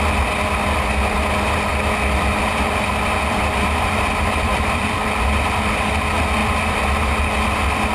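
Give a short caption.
Sport motorcycle engine running at a steady cruise with the rush of riding at speed.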